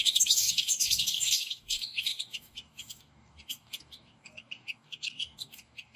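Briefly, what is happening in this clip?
European goldfinches singing.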